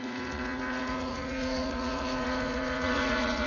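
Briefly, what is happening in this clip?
The 50cc two-stroke gasoline engine and propeller of an Aeroworks RC biplane in flight, a steady high whine.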